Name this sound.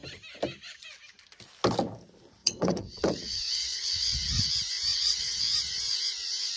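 fuel pump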